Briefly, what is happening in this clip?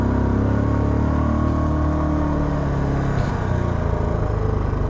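Motorcycle engine running under way.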